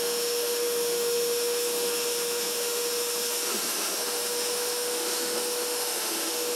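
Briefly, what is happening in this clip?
Upright vacuum cleaner running steadily over a carpet runner, sucking up fine powdery dirt; its motor pitch sags briefly a few times.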